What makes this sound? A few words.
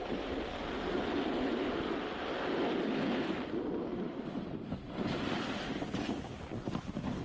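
snowboard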